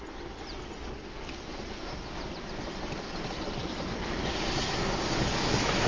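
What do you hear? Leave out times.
Steam-hauled train coasting past: Bulleid Battle of Britain class locomotive 34067 Tangmere approaches and passes.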